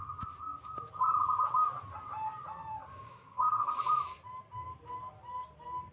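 Zebra dove (perkutut) cooing: two louder rolled phrases, then a run of short, evenly spaced coos, about three a second, falling a little in pitch near the end.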